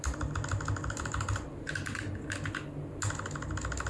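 Fast typing on a JD Jingzao K1 low-profile mechanical keyboard with red linear switches: rapid key clacks in several quick bursts separated by short pauses.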